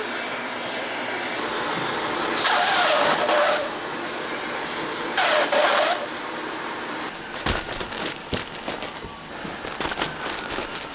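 Food-factory machinery running with a steady loud whir and hiss, swelling into three louder hissing blasts of about a second each. About seven and a half seconds in, the whir drops and irregular clattering and knocks take over.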